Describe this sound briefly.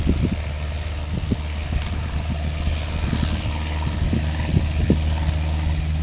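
Cessna 172's engine and propeller at full power on the takeoff roll.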